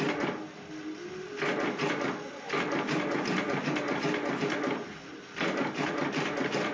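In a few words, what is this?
incense machine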